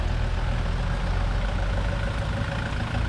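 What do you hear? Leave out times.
Mahindra off-road jeep engines running steadily as the vehicles crawl along a rough dirt track.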